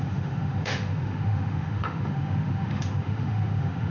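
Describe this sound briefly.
Kitchen cooking sounds.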